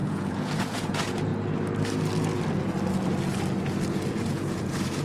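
A steady low motor or engine hum, with a few sharp clicks and crackles about a half and one and a half seconds in.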